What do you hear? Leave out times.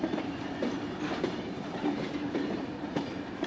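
Rail cars of a passing freight train rolling by.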